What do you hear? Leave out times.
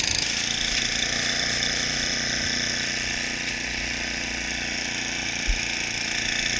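Snowblower engine running steadily while the machine throws snow.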